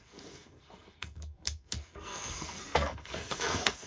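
Latex twisting balloon being inflated: a few sharp clicks of handling, then a steady rush of air from about two seconds in.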